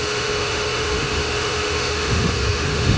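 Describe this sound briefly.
A steady mechanical hum with a whine at one pitch, over a hiss.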